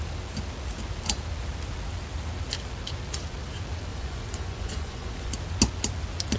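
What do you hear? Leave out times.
Scattered small metallic clicks and ticks as a tiny screw is started by hand into a Mikuni carburetor body to hold the float pin in place.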